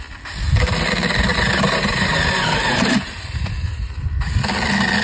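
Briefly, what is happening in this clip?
Cordless 6-inch mini chainsaw running on a Makita-compatible battery, cutting through a thin dead trunk in three bursts of steady whine with short pauses between as the trigger is released.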